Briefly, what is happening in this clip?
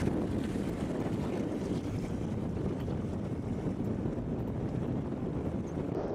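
Wind rumbling on the microphone over a small boat's outboard motor running at trolling speed.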